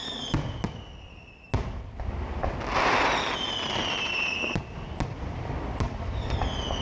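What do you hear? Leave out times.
Aerial firework shells bursting.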